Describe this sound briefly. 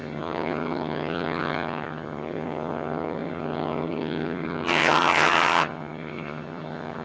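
Sukhoi aerobatic plane's nine-cylinder radial engine and propeller running steadily overhead.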